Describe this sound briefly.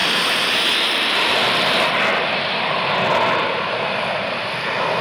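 Jet engines of an Airbus A320-family airliner at high power as it runs down the runway.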